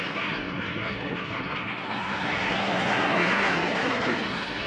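Steam locomotive derailing and crashing onto its side: a loud, continuous rushing roar of grinding metal, venting steam and debris that swells to its loudest about three and a half seconds in.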